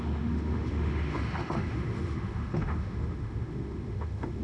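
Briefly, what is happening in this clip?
Clicks, knocks and rustles of a cabin air filter being swapped by hand in a 2005 Toyota Celica.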